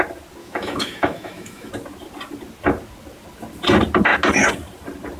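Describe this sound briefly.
Scattered small plastic clicks and taps as a stiff wiring-harness plug is pried and wiggled loose from a washing machine's control board.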